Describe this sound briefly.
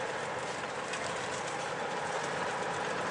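Logging truck driving along, heard from the cab.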